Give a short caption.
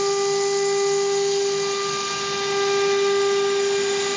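CNC router's high-speed spindle whining at a steady high pitch while its bit cuts through a wood panel, with a hiss of cutting on top.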